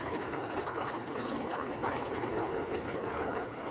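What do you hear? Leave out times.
Tank cars of a freight train rolling past, their steel wheels clacking over the rail joints over a steady rumble, with a faint squeal here and there.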